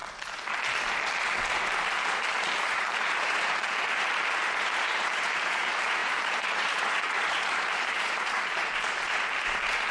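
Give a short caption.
Audience applauding.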